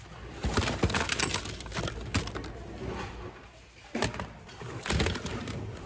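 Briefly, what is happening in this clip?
Hands rummaging through a bin of mixed secondhand goods: plastic CD cases, a plastic frisbee and a metal tin lid knock and clatter irregularly, with rustling of cloth and plastic between.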